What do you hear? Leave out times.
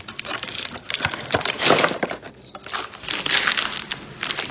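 Cardboard box and plastic-wrapped Melona ice cream bars being handled.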